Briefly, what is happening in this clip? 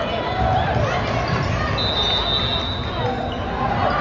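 Youth basketball game sounds in a large gym: a ball being dribbled on the hardwood floor and short, high sneaker squeaks, under continuous talking and shouting from spectators and players.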